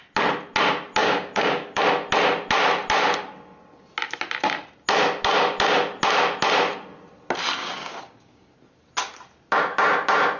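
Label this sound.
hammer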